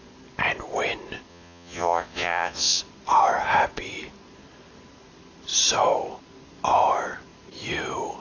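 A person whispering in short phrases with pauses between them.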